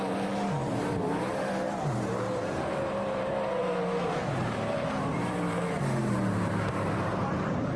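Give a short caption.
Engines of several winged open-wheel dirt-track race cars running hard as they lap the speedway. Their pitch repeatedly rises and falls as they accelerate, pass and lift through the turns.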